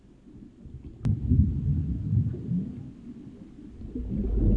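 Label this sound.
rumble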